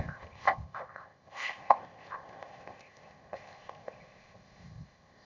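Handling noise from a radio transmitter and its neck-strap lanyard: a few scattered sharp clicks and knocks, the loudest about a half and one and a half seconds in, with soft rubbing and low thumps between.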